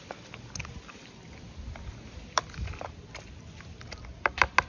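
Plastic spoon stirring a wet soy ceviche in a plastic bowl, with scattered clicks and a quick run of four or five sharp clicks near the end.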